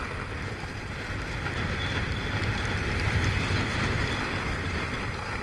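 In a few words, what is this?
skiing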